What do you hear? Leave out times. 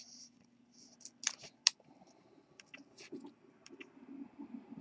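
Trading card being handled with a clear plastic sleeve: faint rustling and a scatter of small clicks.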